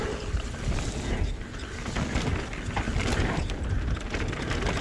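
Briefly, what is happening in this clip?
Mountain bike descending a dirt forest singletrack at speed: wind noise on the microphone, tyres on dirt and dry leaves, and the bike knocking and rattling over bumps.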